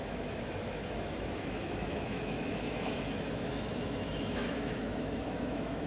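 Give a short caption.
CNC router's 9 kW air-cooled spindle cutting an MDF panel, a loud steady machine noise.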